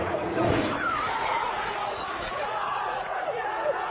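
A single sharp crash about a second in as a minivan with a couch strapped to its front drives at speed into an old television set, amid several people yelling.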